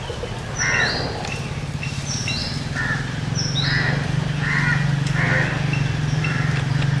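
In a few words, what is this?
birds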